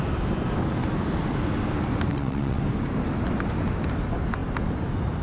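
Heavy wind noise on the microphone at about 150 km/h, steady throughout, with a Bajaj Pulsar NS200's single-cylinder engine running at high revs underneath.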